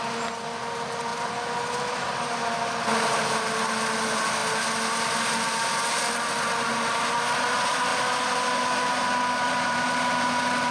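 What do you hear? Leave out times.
Claas Jaguar forage harvester running at full chop in standing maize: a loud, steady machine whine with several tones.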